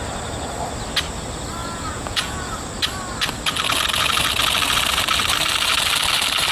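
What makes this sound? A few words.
RC airplane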